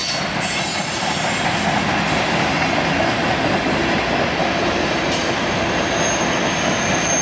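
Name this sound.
freight train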